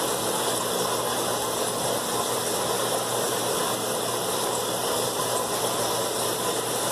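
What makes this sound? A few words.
aquarium pump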